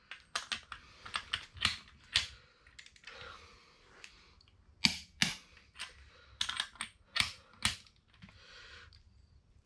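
Sharp metal clicks and clinks of hand tools, a ratchet and wrench, working on an engine's cylinder head. About a dozen come at uneven intervals, with a soft rustle between some of them.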